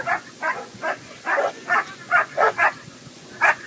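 A German Shepherd barking in a rapid, irregular series of about ten loud barks while held back before being sent on a long bite at the protection helper.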